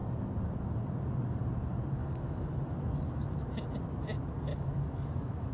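Steady low drone of engine and road noise inside a moving car's cabin.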